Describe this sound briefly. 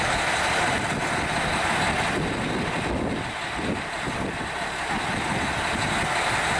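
Mount Washington Cog Railway diesel locomotive M2's engine running steadily.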